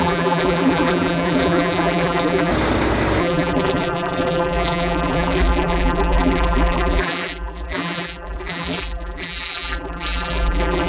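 Compressed air hissing out of a Volvo FH truck's air suspension valves as the suspension is let down. A steady hiss lasts about seven and a half seconds, then breaks into a string of short hisses about half a second apart. A low hum runs underneath.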